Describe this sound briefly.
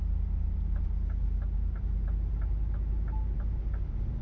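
Heavy truck's diesel engine running under way, heard inside the cab as a steady low rumble.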